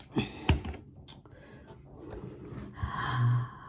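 Plastic squeeze bottle being handled and set down, with two sharp clicks or knocks in the first second and soft handling noise after. A brief hummed vocal sound from a person near the end.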